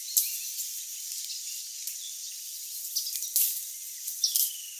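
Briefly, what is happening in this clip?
Forest ambience with a thin sound and no low end: a steady high-pitched hiss, short bird chirps that glide down in pitch, and scattered sharp clicks and snaps.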